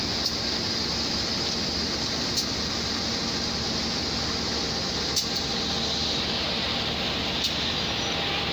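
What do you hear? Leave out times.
Diesel-electric locomotive standing at idle close by, its engine giving a steady, unchanging hum and rush throughout.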